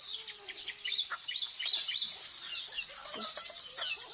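Chickens clucking in the yard, with many quick, high chirps that fall in pitch, repeating over and over.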